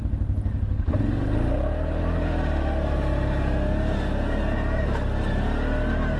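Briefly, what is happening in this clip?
CFMoto X8 ATV's V-twin engine running under load on a short climb in four-wheel drive, its pitch wavering with the throttle.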